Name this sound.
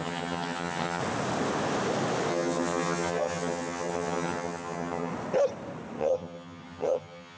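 dog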